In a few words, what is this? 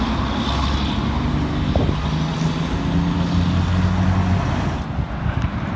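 truck engine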